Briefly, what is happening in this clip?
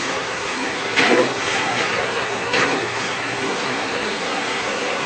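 Liebherr R926 compact excavator running steadily on a slope.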